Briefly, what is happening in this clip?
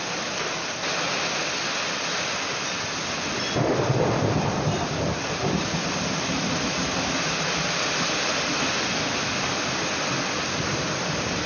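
Heavy summer thunderstorm rain pouring down steadily.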